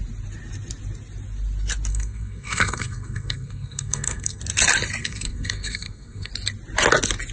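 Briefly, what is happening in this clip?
A knife blade carving a bar of glitter-coated soap: irregular short, crisp scrapes and crackles as the blade shaves off the glittery surface and cuts chunks out of the bar.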